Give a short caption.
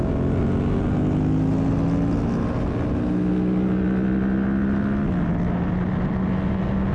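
Racing motorcycle engine at high revs, heard from an onboard camera on the bike, its pitch climbing repeatedly as it accelerates and dropping briefly at each change of gear.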